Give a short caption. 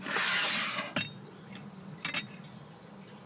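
Limoges porcelain demitasse cup knocking against its saucer in a few light clinks.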